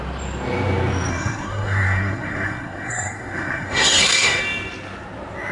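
Birds calling repeatedly in short notes, with one loud, harsh call about four seconds in.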